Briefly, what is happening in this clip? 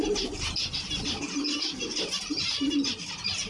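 A flock of zebra finches chattering with short, high chirps.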